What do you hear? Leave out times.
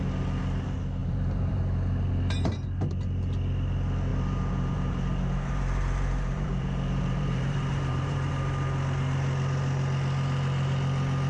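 Heavy-duty tow truck's diesel engine running steadily.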